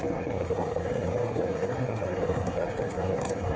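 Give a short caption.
Scattered light clicks and taps.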